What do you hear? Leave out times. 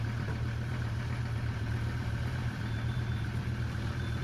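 Motorboat engine running steadily at low speed, a constant low drone with water and hull noise over it.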